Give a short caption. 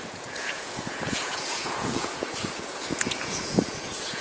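Footsteps walking in snow: a run of irregular soft steps.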